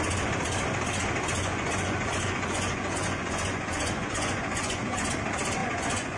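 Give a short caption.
Swaraj 963 FE tractor's three-cylinder diesel engine running steadily at low speed as the tractor creeps forward.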